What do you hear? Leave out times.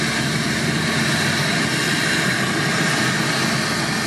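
Diesel engines of a Claas Lexion combine harvester and a Terberg 10x4 grain truck running steadily.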